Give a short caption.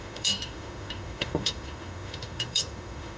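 Socket ratchet clicking in quick, irregular runs as a bolt on a metal fan-shroud tank bracket is tightened.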